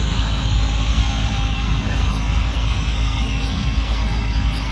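Steady outdoor ambience: a low, uneven rumble with faint, quick high chirping from insects about three and a half seconds in.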